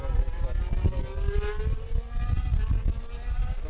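Formula 1 car's turbocharged V6 hybrid engine running hard, its pitch rising through the first half as the car accelerates, over a heavy low rumble.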